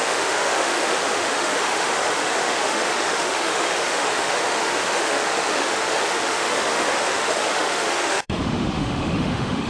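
Floodwater pouring over a wide waterfall, a steady, even rush of water noise from a creek swollen by heavy rain. About eight and a half seconds in it cuts off abruptly and gives way to a lower, deeper rumble.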